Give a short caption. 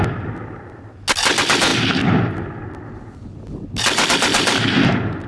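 Machine gun firing three short bursts of rapid fire, each trailing off in a long echo.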